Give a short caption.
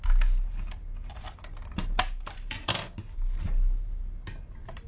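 Scattered sharp plastic clicks and knocks as snap-on side panels are popped off a plastic toy tricorder case and the case is handled.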